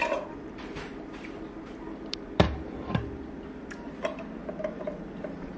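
Sips through a stainless steel straw from an insulated tumbler, with light clicks from handling the cup and straw. There is one sharper knock with a dull thud about two and a half seconds in.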